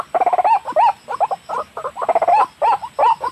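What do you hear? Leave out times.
White-breasted waterhens calling: loud, rapid, repeated croaking notes in long runs.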